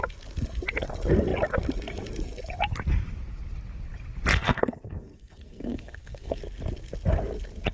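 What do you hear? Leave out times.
Water sloshing and gurgling around an underwater action camera, with irregular surges of bubbles and splashes as the freediver moves through the water and breaks the surface.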